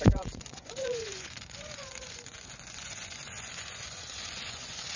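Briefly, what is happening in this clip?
Dry Christmas tree catching fire in a firepit.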